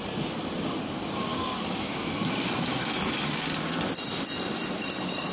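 Articulated low-floor tram passing close by, its wheels rumbling steadily on street-running rails, with a high-pitched wheel squeal setting in about four seconds in.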